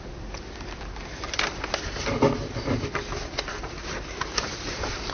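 Movement at a lectern: scattered small clicks and rustles, with a louder knock about two seconds in, as one speaker steps away from the microphone and the next steps up to it.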